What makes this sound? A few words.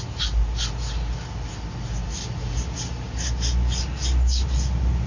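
cotton swab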